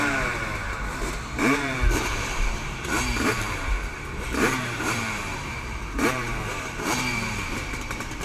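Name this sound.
motorcycle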